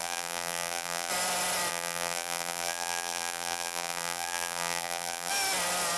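Snowmobile engine running, heard as a faint buzzing whine whose pitch rises and falls with the throttle.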